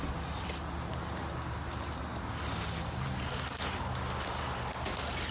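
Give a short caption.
Steady low outdoor background rumble with a few faint scattered clicks.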